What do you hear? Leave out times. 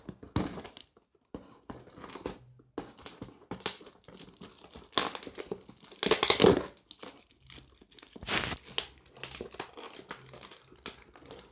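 Plastic courier mailer bag crinkling and tearing as it is pulled open by hand, in irregular bursts of rustling.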